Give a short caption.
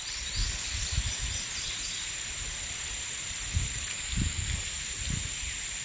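Summer outdoor ambience: a steady high-pitched insect drone, with a bird calling several times in short groups of descending notes.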